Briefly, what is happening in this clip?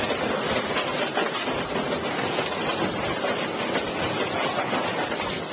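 AMF 82-70 automatic bowling pinsetters running: a loud, steady mechanical clatter with scattered clicks and knocks.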